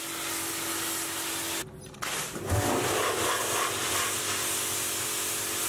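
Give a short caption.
High-pressure cleaner lance spraying a car's wheel well: a steady hiss of the jet over the cleaner's motor hum.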